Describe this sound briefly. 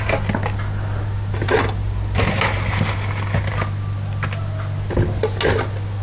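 Scattered light taps and rustles of chilies being dropped by the handful into a blender jar, over a steady low hum.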